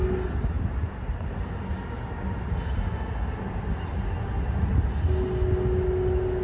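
Commuter train running with a low rumble, its horn sounding a short steady note at the start and a longer one of about two seconds near the end, typical of a horn signal for a grade crossing.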